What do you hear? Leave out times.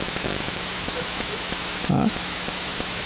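Steady hiss with a faint low hum.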